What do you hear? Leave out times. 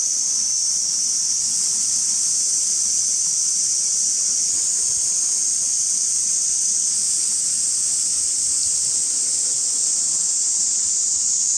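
Loud, steady, high-pitched chorus of insects droning without pause, its pitch shifting slightly a few times.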